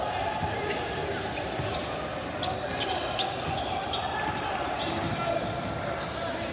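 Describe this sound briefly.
Basketball game on a hardwood gym court: a ball bouncing again and again, with indistinct shouts and chatter from players and the bench, echoing in the large hall.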